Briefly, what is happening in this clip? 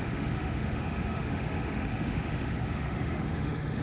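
Fire engine's diesel engine running steadily at idle, a constant low drone.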